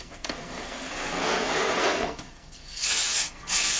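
A rubbing scrape for about two seconds as the wooden radio cabinet is turned on its cardboard box. Near the end come two short hissing blasts from an aerosol can of clear car lacquer.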